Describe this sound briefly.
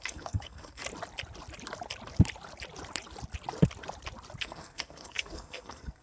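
Kayak paddling: the paddle blades dip and splash with water dripping and trickling off them, and now and then a sharp knock.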